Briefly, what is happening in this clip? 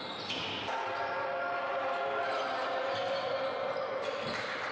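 Live basketball game sound in a gymnasium: the ball bouncing on the hardwood court amid scattered knocks, with voices calling out over the echoing hall.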